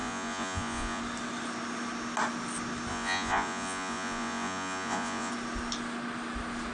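Wooden spoon stirring melting butter in a stainless steel frying pan, with faint scrapes and ticks and two sharp knocks of the spoon against the pan, about a third of the way in and again a second later, over a steady low hum.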